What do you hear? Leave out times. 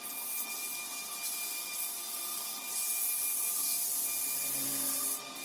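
Sandpaper pressed by hand against a large wooden table leg spinning on a wood lathe: a steady rubbing hiss over the lathe's even whine. The hiss briefly drops away a few times.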